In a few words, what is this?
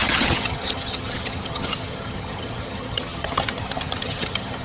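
plastic bag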